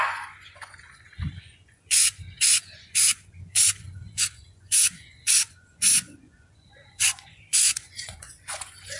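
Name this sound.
spray paint can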